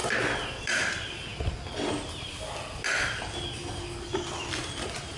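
Large plastic toy dump truck knocking as it is handled and climbed on: three short, sharp knocks, two close together near the start and one about two and a half seconds in, with quiet between.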